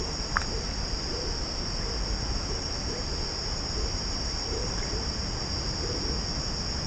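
Steady chorus of night insects such as crickets: an unbroken high-pitched trill at an even level.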